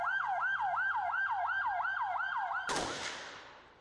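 Gendarmerie van siren in a fast yelp, about three sweeps a second, cutting off near the end as a single sharp bang rings out with a long echoing tail.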